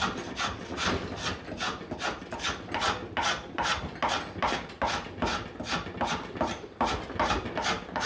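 Wooden-bodied hand plane shaving a wooden table leg in quick, short, repeated strokes, about three a second, the blade scraping off thin shavings. This is the roughing of a chamfer on the leg.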